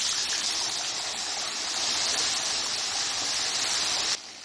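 Raw chicken pieces sizzling loudly as they go into hot oil in a karahi, the oil bubbling hard around them in a steady hiss that drops sharply near the end.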